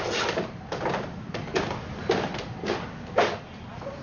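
Footsteps on a wooden floor at walking pace, about two steps a second, each a short, sharp knock.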